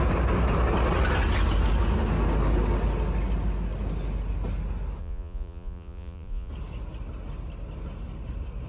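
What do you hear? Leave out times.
Diesel locomotive running in and passing close by.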